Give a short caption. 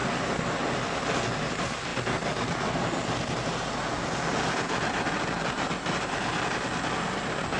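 Handheld gas torch on a butane canister burning with a steady hiss as its flame singes a plucked duck.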